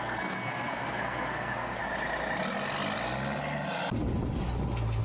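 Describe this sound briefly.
Truck engine running.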